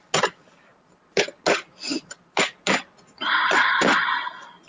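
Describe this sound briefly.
A deck of oracle cards being handled and shuffled: scattered light clicks and taps of the cards.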